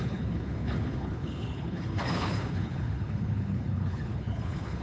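City street ambience: a steady rumble of traffic, with a short hiss about two seconds in.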